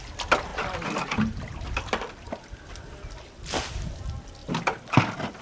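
Water splashing and sloshing, in irregular bursts with scattered knocks.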